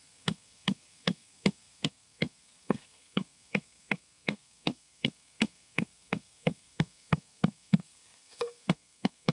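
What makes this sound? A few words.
knocking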